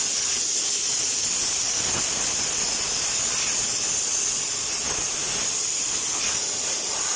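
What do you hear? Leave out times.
Spray gun hissing steadily as it sprays gasoline over the engine's wiring and the newly fitted oil pressure sensor's connector to wash off oil.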